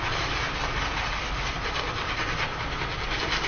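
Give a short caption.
Manual toothbrush scrubbing teeth with activated-charcoal tooth powder: a faint, steady bristly scrubbing with a few brief pauses.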